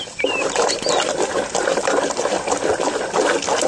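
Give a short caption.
Farmyard chickens calling.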